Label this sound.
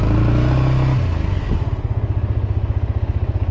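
motorcycle engine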